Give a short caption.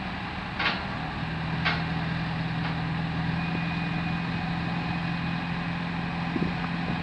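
Heavy diesel engines of a mobile crane and a truck running steadily at one constant pitch.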